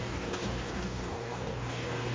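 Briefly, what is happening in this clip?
Water running steadily from a tap into a milk-house sink, with a steady low hum underneath.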